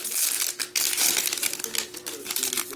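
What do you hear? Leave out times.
Foil trading-card pack wrappers crinkling and tearing as Bowman University football packs are opened one after another, in irregular bursts with short lulls, over a faint steady hum.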